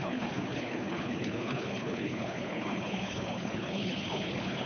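An engine running loudly and steadily.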